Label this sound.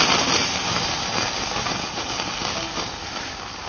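steam engine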